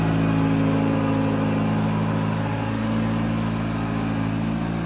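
Satoh S650G tractor's gasoline engine running steadily.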